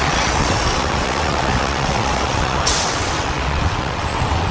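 Jet engines of a twin-engine airliner running steadily as it rolls down the runway, heard as an even noise with a heavy low rumble. There is a brief high hiss about three seconds in.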